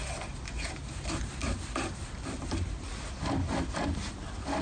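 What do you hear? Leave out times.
A pointed steel pin scraped and rubbed through the bolt hole of a ball screw end block against the drill press table to mark the hole position.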